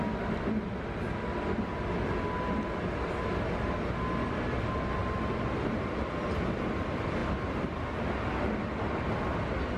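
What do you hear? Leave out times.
Keikyu 600 series commuter train running, heard from inside a motor car.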